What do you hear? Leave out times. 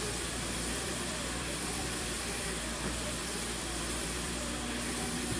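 Excavator engine and a bale-wrapping machine running steadily.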